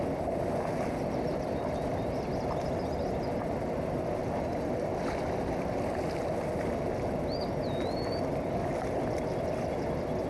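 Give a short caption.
Steady rushing of a fast-flowing river running past the bank.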